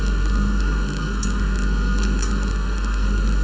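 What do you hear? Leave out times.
Steady hiss with a low electrical hum and a faint high-pitched whine, the noise floor of a computer microphone.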